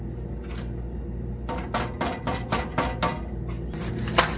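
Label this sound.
spoon in saucepan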